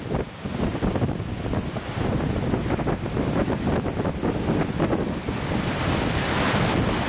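Strong, gusty cyclone wind buffeting the microphone: a continuous low rumble of wind noise that swells and eases, getting stronger and hissier near the end.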